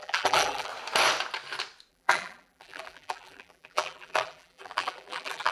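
Steel sockets and bits rattling in a plastic socket-set case as it is slid about, then a run of sharp clicks as bits are pulled from the case's plastic holders.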